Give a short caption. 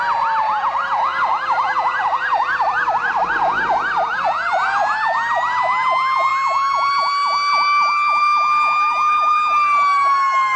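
Several fire truck sirens sounding at once as the trucks pass.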